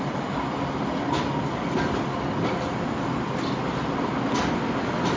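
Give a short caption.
Škoda 15T ForCity low-floor tram running, with a steady rail-vehicle noise and a few sharp clicks.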